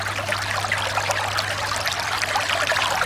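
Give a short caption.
Small tabletop water fountain trickling and splashing steadily as water spills from tier to tier into its basins, with a low steady hum beneath.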